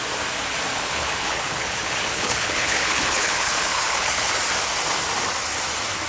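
Hornby 00-scale Inter-City 125 model train running on the layout's track: a steady rushing noise of wheels and motor. It grows louder about two and a half seconds in as the coaches pass close by, then eases off.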